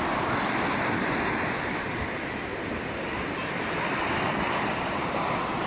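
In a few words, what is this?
ocean surf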